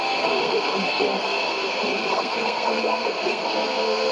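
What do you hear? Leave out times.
Shortwave AM broadcast on 15560 kHz heard through a Sony ICF-2001D receiver's speaker: steady static and hiss with faint programme audio underneath.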